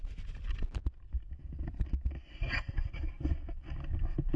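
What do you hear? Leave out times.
Wind rumbling on the microphone of a camera riding along on a bicycle, with frequent knocks and rattles as the bike rolls over a brick-paver path.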